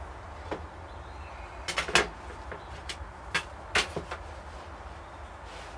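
Workshop tools and a metal template being picked up and set down on a wooden workbench: a run of sharp knocks and clicks, the two loudest about two and four seconds in, over a steady low hum.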